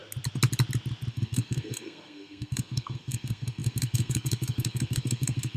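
Rapid clicking of computer keyboard keys in two quick runs, with a short pause about one and a half seconds in.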